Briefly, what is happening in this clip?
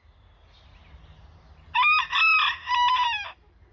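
Rosecomb bantam roosters crowing.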